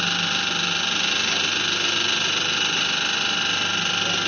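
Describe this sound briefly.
Tapioca-flour dough mixer running steadily, its motor humming and the mixing shaft churning thick, wet dough in a stainless-steel trough.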